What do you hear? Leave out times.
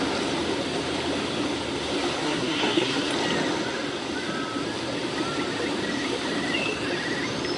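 Graphite pencil shading on paper: a steady scratching made of many quick back-and-forth strokes.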